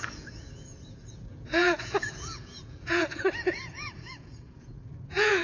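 A man's wordless vocal sounds, coming in about four short bursts, each a breathy onset followed by quick pitched sounds that rise and fall.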